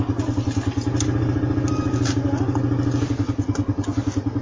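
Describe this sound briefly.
A motor vehicle engine idling steadily.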